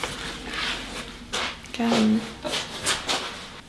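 Rustling and brushing of car-seat upholstery fabric as a cut panel is handled and laid against a person's back, with a brief voice sound about two seconds in.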